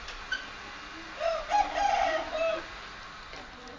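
A rooster crowing once, a single call of about a second and a half near the middle, over faint outdoor background noise.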